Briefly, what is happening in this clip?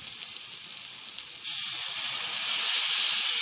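Fried masala paste sizzling quietly in a kadai.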